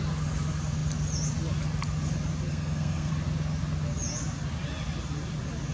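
Steady low motor hum over background noise, easing a little about two-thirds through, with a few faint, short high chirps.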